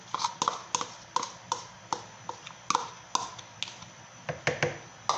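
Light, irregular taps and clicks against a stand mixer's bowl as egg yolks are added by hand, about two or three a second, with a couple of duller knocks near the end.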